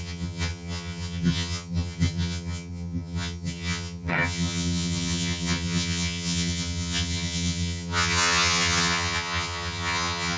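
Baking paper rustling and crinkling as dough is rolled and smoothed by hand between two sheets, with light clicks and one sharp knock about four seconds in as the wooden rolling pin is set down. Near the end the top sheet is peeled off the dough, a louder, steadier rustle.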